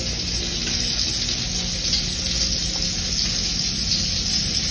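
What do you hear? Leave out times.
Hot cooking oil sizzling steadily in a pan, an even hiss with faint crackles.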